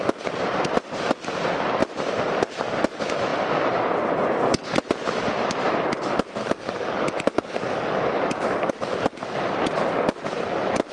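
Aerial fireworks going off in quick succession: many sharp, irregular bangs, often several a second, over a constant crackling hiss from rising stars and bursting effects.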